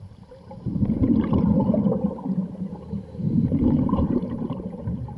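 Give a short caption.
Scuba diver breathing through a regulator underwater.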